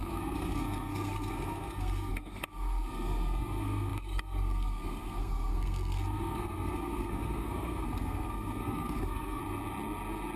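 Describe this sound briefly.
Engines of a Honda Pioneer 500 side-by-side and a Honda Foreman 500 ATV running at low trail speed over rough ground, with a heavy low rumble and knocks from the bumpy ride.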